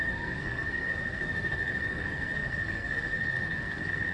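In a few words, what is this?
insects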